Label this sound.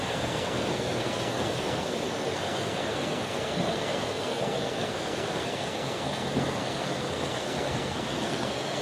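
waterfall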